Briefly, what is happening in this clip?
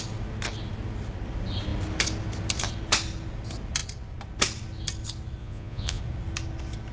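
Irregular sharp metallic clicks and taps from an aluminum folding camping table's legs, push-pin latches and clips being worked by hand, with a few louder clacks among them.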